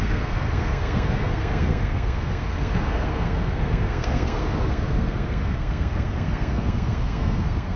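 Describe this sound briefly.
Wind buffeting the microphone of a bike-mounted action camera on a moving bicycle, a steady low rumble. Road traffic passes alongside, with a few vehicles swelling up and fading away.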